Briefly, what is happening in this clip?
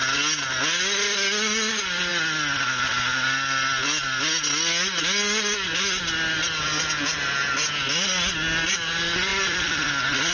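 Husqvarna TC 85 motocross bike's 85cc two-stroke engine being ridden hard, its pitch rising and falling over and over as the rider works the throttle and shifts gears.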